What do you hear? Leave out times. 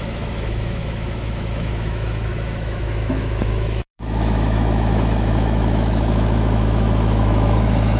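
Massey Ferguson tractor's diesel engine running steadily while it hauls and tips a trolley of sand.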